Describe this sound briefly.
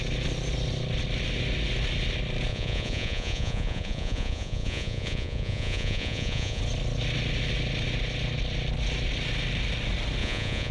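Kawasaki Versys 650's parallel-twin engine running at a steady cruising speed, heard through a helmet-mounted GoPro, with a steady rush of wind and road noise over it.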